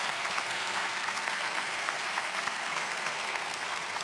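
Congregation applauding steadily, a dense wash of many hands clapping.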